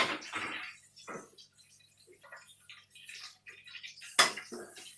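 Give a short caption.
Metal slotted turner clacking and scraping against a frying pan as minced pork and shrimp patties sizzle in oil.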